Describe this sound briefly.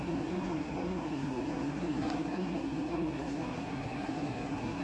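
JCB backhoe loader's diesel engine running at a steady, even drone while the backhoe arm digs into a soil pile.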